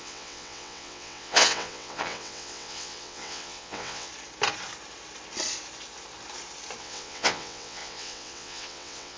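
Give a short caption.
Asparagus sautéing in a pan of thickened garlic and soy sauce, a steady sizzle.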